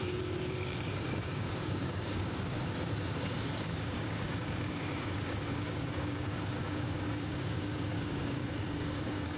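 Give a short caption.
Auto-rickshaw engine running steadily under way, mixed with wind and road noise, heard from inside the open-sided cab.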